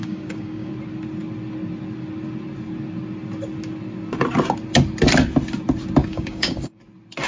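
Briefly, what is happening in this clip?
A run of loud clatters and knocks as the blender jar is handled.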